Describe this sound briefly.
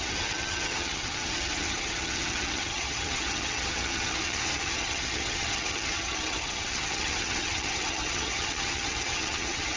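Freshly rebuilt EJ255 2.5-litre turbocharged flat-four of a 2005 Subaru Legacy GT idling steadily.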